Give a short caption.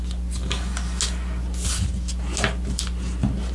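A sheet of paper being folded and creased by hand: soft rustling with a few short, sharp ticks as the fold is pressed flat.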